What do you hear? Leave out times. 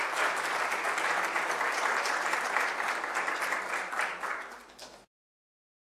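Audience applauding.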